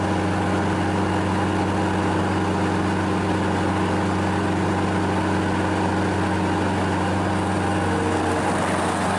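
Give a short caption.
Bobcat S205 skid steer's Kubota 66 hp turbo diesel engine running steadily as the machine drives.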